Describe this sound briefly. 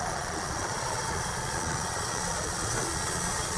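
Prussian T3 (Bismarck type) steam tank locomotive running past on a curve.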